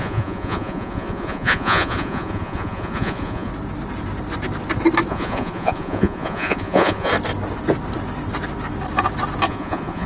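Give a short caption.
Handling sounds of leather pieces and a steel strip being moved and set down on a work mat: scattered light taps, clicks and rustles.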